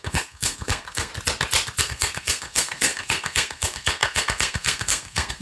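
A tarot deck being shuffled by hand: a quick, irregular run of crisp card clicks, about six or seven a second.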